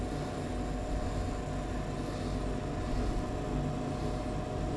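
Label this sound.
water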